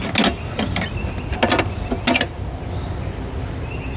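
Green metal ammo can being shut and its lid latch clamped down: a few sharp metal clicks and clanks, the loudest about half a second in, as the can is sealed up.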